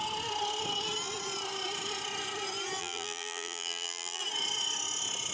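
Radio-controlled racing boat running at full speed across the water, its motor and propeller making a steady high-pitched whine that wavers slightly in pitch.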